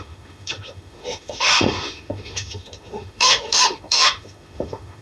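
Metal spoon scraping and clinking against a bowl: a short scrape about two seconds in, then a few sharp clinks.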